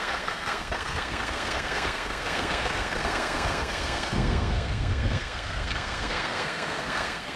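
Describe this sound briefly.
Wind rushing over a skier's camera microphone during a downhill run, with skis hissing and scraping over hard-packed snow.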